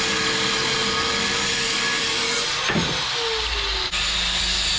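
Electric angle grinder with a sanding disc grinding rusty steel, running with a steady whine; about three seconds in the whine drops in pitch and a deeper rumble comes in.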